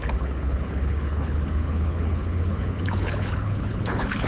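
Rushing creek water over a low rumble of wind on the microphone, with a hooked trout splashing at the surface near the end.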